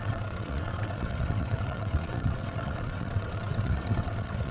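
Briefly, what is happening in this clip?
Steady low rumble aboard a small fishing boat on open water, with a faint steady hum running through it.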